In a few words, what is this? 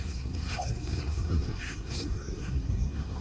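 monkey eating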